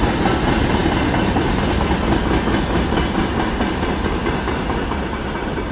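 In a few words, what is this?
freight train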